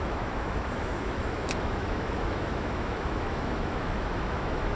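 Steady rushing noise of flowing creek water and wind, with two faint clicks about a second and a half apart.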